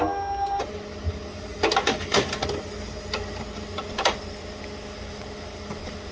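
Canon MF269DW laser printer starting up after a factory reset: a brief tone, then its mechanism runs with a steady hum and several sharp clicks and knocks as it initializes.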